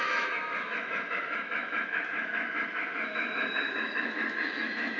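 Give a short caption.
A Lionel O-gauge model steam train, a Pennsylvania locomotive hauling passenger cars, rolling past on three-rail track with a steady rhythmic clatter. A held tone.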